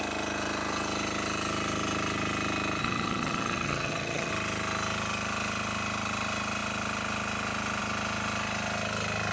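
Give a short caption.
Lutian LTD5900E diesel generator set running, its 7 HP LT178F single-cylinder air-cooled diesel engine holding a steady speed that shifts slightly a few times.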